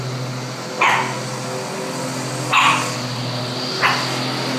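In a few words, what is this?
dog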